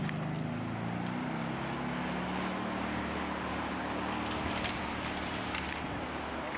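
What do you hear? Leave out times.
A large field of mountain bikes riding past at a race's mass start: tyre noise and riders' voices over a steady low hum.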